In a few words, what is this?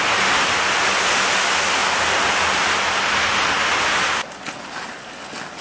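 rushing noise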